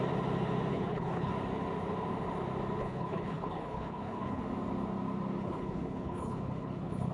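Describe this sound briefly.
London Northwestern Railway Class 350 Desiro electric multiple units running past on the track.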